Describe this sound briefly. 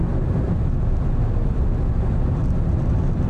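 Car driving on the road: steady engine and road rumble.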